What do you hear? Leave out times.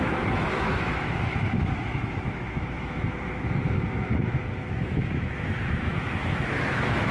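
Highway traffic passing close by: cars and long-distance sleeper coaches going by at speed, their engine and tyre noise swelling and fading with each pass.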